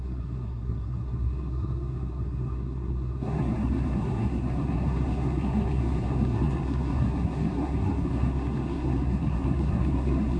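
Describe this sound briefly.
Ford Mustang Shelby GT350R's 5.2-litre flat-plane-crank V8 idling steadily through its quad exhaust.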